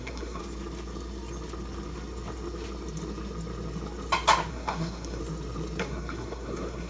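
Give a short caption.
Covered pan of chicken stew simmering steadily, its metal lid clinking a few times.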